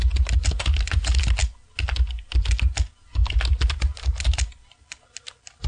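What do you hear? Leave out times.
Typing on a computer keyboard.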